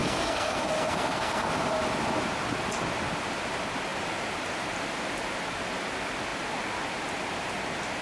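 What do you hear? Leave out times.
Steady rain hiss mixed with an MTR East Rail Line electric multiple-unit train running along the wet tracks, with a faint hum from the train.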